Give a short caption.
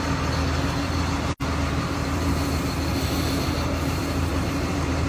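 Heavy diesel engine idling steadily with a low, even hum.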